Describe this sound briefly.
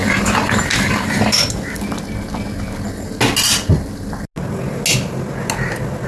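Thick chana dal payasam bubbling in an open aluminium pressure-cooker pot, with scattered sharp pops and clinks over a low steady simmer.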